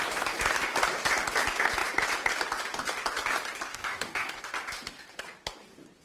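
Audience applauding: dense clapping that thins out and fades away over the last few seconds, with one last clap shortly before the end.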